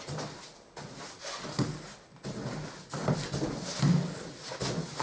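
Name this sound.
paste brush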